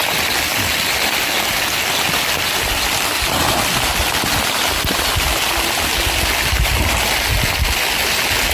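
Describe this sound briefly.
Steady rain falling, with a shovel scraping and dumping wet earth.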